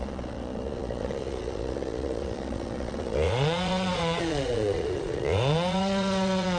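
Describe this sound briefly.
Gasoline chainsaw cutting tree limbs. The engine revs up into a cut and sags a little in pitch under load.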